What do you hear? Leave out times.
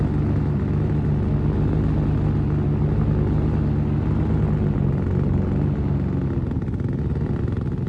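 Paramotor engine running steadily, with a rush of air.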